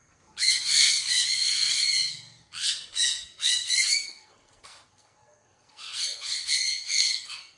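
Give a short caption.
Monk parakeet screeching harshly in bouts.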